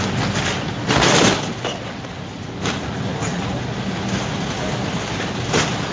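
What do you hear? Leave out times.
Big-box store ambience with a steady low hum and faint background voices.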